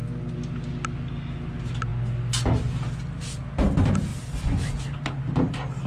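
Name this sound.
cordless drill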